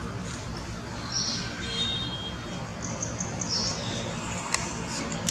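Short high-pitched squeaks and chirps from an infant long-tailed macaque, several spread over a few seconds, with a couple of sharp clicks near the end.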